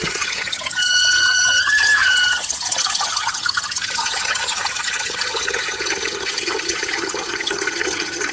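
Water trickling steadily in a small stream. About a second in, a high whistled note sounds for about a second and a half, stepping up slightly in pitch partway through.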